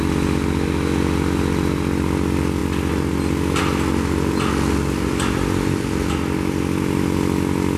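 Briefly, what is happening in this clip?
Diesel engine of a crawler crane running steadily.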